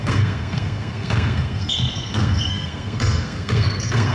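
A basketball being dribbled on a hardwood gym floor, a thud every half-second to second, with short high sneaker squeaks from players moving on the court around two and four seconds in.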